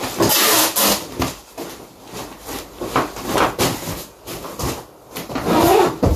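Rustling and rubbing as things are handled and packed into a large cardboard box, in irregular scrapes, with one louder scrape about half a second in.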